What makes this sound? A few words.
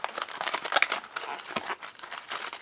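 plastic bag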